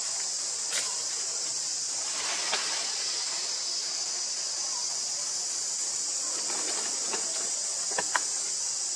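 Steady high-pitched drone of insects buzzing, with a few brief clicks and light rustles over it, the sharpest click about eight seconds in.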